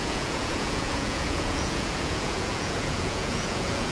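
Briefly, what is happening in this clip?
Steady rush of a mountain stream and small waterfall: an even hiss of running water.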